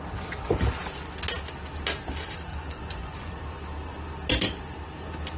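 A few scattered light clicks and taps of a plastic garden-fence panel and wooden frame being set down and handled on a granite countertop, the loudest a quick double click near the end.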